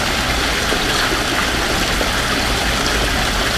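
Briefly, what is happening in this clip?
Steady trickle of running water.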